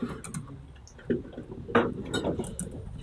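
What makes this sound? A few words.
handling noise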